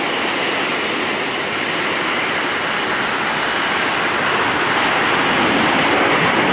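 Steady rushing noise of airliner jet engines, a Boeing 777 taxiing by. About six seconds in, louder irregular gusts of wind buffet the microphone.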